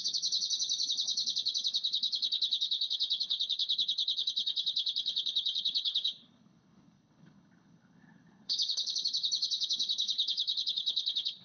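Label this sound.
lovebird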